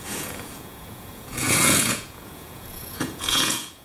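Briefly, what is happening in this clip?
Hand work on a tile floor: several short scrapes and rubs.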